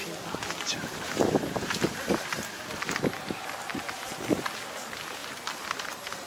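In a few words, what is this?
voices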